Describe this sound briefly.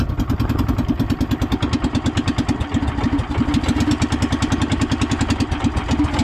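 Small outrigger-boat (bangka) engine starting and catching almost at once.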